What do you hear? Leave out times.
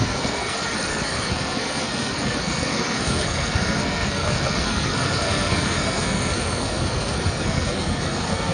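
A street sweeper truck runs as it sweeps along the curb: its engine and spinning brushes make a steady noise. Cars pass on the road at times.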